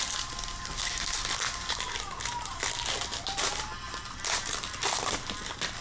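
Foil wrapper of a jumbo baseball card pack crinkling as it is handled and torn open, with a few sharper crackles along the way.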